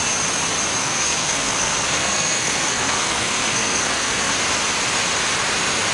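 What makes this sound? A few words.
jet engine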